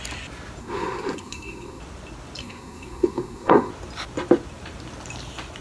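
A paper milk carton and a ceramic mug handled on a wooden table: a soft rustle about half a second in, then a few light knocks, the sharpest about three and a half seconds in.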